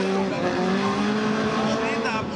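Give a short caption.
Several autocross race car engines revving hard on a dirt track, their notes climbing and dropping over and over as the cars accelerate, shift and brake for corners, with overlapping engine sounds from the field.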